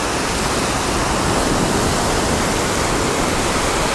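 Steady rushing noise of small surf washing onto the beach.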